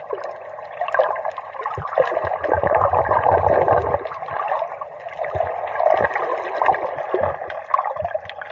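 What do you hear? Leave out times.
Underwater sloshing and gurgling heard muffled through a camera's waterproof dive case.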